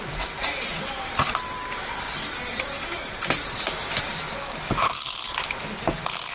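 Snail adhesive tape runner drawn across paper cardstock: two short strokes about four and a half and six seconds in, among small clicks and taps of handling the dispenser and paper.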